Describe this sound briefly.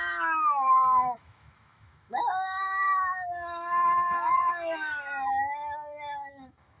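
Cat yowling (caterwauling), the drawn-out threatening call of a cat fight.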